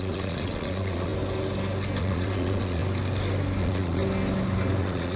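A steady low hum with a light hiss over it, even in level throughout.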